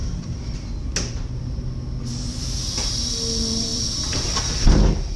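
VIRM double-deck electric train's passenger door: a steady air hiss builds from about two seconds in, the door-open button is pressed, and near the end the door releases with one sharp, loud clunk.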